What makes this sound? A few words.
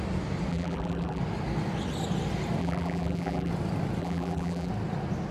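go-kart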